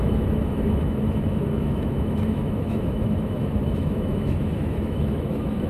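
CAF Urbos tram running away along street track, a low rumble that slowly fades as it recedes, over steady city street noise.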